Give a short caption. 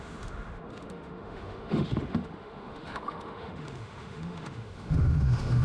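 Sounds of fishing from a kayak: clicks and knocks from handling a baitcasting rod and reel, over water and wind noise.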